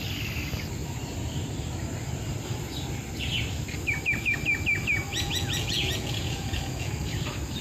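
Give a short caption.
Several small birds chirping and calling.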